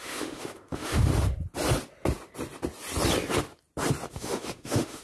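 Rustling and scraping of fabric and plastic packaging in a run of irregular bursts, with a soft bump about a second in, as a pushchair carrycot mattress is handled and pressed into the carrycot.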